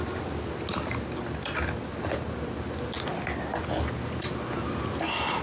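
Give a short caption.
A person biting and chewing food: irregular short crunches and clicks, several close together at times.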